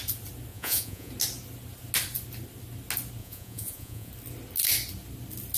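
Plastic wrapping on an L.O.L. Surprise ball crackling and crinkling as a layer is peeled off by hand, in scattered faint short crackles, the loudest about four and a half seconds in and again near the end.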